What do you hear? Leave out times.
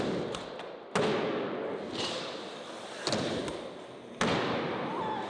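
Skateboards popping and landing during ollie attempts on flat ground.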